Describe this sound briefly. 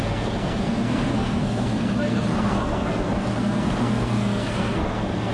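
Motorboat engines running steadily at cruising speed, a loud even drone, with rushing wind and water from the hull under way.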